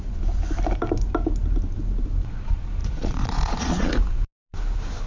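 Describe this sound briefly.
Handling noise.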